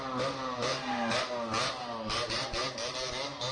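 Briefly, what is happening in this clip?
Motorcycle engine revving up and down again and again, the pitch rising and falling in quick swells.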